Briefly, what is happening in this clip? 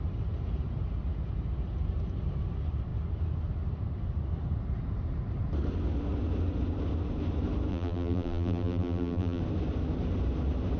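Steady cabin noise of a BMW 530d at motorway speed: low road and engine rumble.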